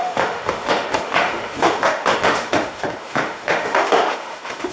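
Footsteps of a person running, about two steps a second, each a sharp tap.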